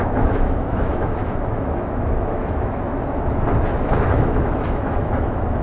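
City bus on the move, heard from inside: steady engine and road rumble, with a few light clicks and rattles.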